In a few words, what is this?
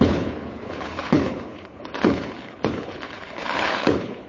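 fireworks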